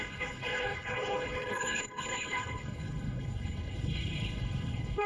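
Vehicle horns honking in street traffic: a long steady blare of about three seconds, then shorter honks near the end, over the low rumble of passing traffic.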